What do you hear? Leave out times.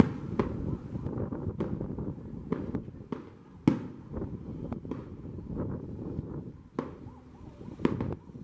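Aerial fireworks display.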